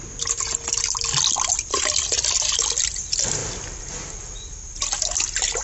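Yeast solution poured in a thin stream from a small cup into a bucket of moina culture water, trickling and splashing in three spells with short pauses between them. This is the moina live-food culture being fed.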